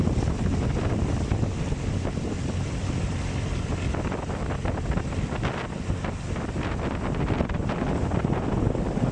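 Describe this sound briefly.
Wind buffeting the microphone aboard a moving outrigger boat on choppy water, with the low steady drone of the boat's engine underneath.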